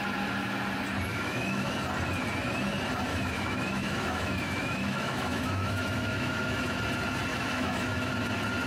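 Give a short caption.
Tormach 15L Slant Pro CNC lathe running steadily while grooving a paintball marker bolt.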